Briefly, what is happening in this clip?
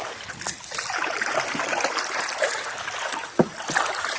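Water splashing and sloshing from hooked peacock bass thrashing at the surface near a wooden dugout canoe, with scattered sharp knocks throughout.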